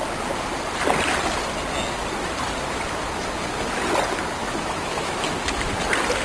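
River water flowing and rippling in a steady rush, with a few faint brief clicks over it.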